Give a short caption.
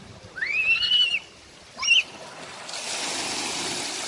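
A child sliding down a water slide into its splash pool.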